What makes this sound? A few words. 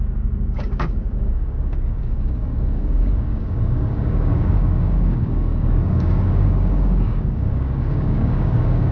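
truck engine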